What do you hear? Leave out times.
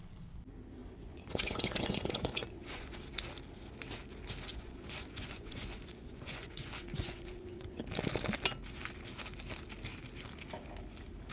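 A hand pressing, patting and raking through a tray of dry crushed chalk crumbs (cornstarch and calcium carbonate reform with gym chalk and bits of dried rose and leaf), giving irregular crunching and crackling with sharp snaps.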